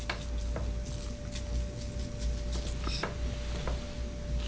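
Steady low hum with a faint steady tone above it, and a few faint scattered clicks and taps.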